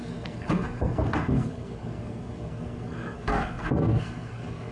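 Cookie spatula plunging down through layered phyllo dough and knocking on the bottom of the baking pan. There are a few short dull knocks, four in quick succession about a second in and two harder ones near four seconds.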